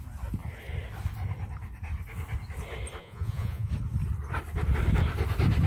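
A dog panting fast and close by, getting louder toward the end.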